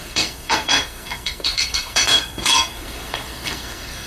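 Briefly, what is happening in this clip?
Scattered knocks and clinks of metal traction-bar brackets being handled in a cardboard box.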